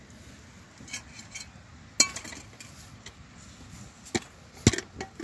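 A handful of sharp knocks and clinks at irregular intervals, the loudest about two seconds in and a quick cluster near the end, as of hard objects being handled and set down.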